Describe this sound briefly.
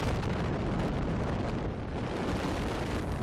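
Loud wind buffeting the microphone through an open car window at road speed, mixed with tyre and road noise from the moving car.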